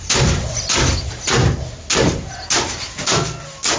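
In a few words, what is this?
hoe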